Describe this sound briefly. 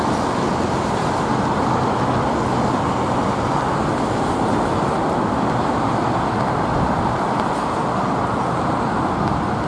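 Steady, even roar of an airliner's jet engines on final approach, a Boeing 787-8, mixed with gusty storm wind.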